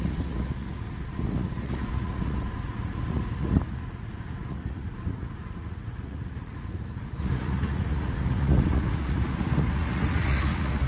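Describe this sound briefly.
Auto-rickshaw engine running and its road noise, heard from inside the open cab while riding through street traffic. The sound swells and eases with the driving, with a few brief louder bursts of passing traffic.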